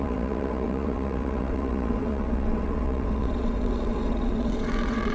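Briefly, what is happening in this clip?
Diamond DA40's engine and propeller droning steadily at low power as heard inside the cockpit on short final.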